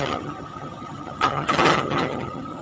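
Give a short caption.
Caterpillar tracked excavator working: the engine runs steadily with a constant whine.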